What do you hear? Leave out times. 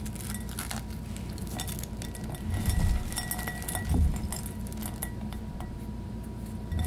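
Hands crushing and stirring white-fudge-covered pretzels in a glass bowl.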